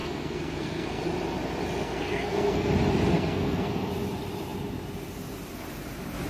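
Road traffic passing close by, a steady rumble that swells as a heavy vehicle goes past about two and a half seconds in, then eases off.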